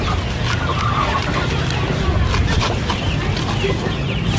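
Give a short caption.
Chickens clucking, with short crackles and rustles of lemongrass leaves being handled.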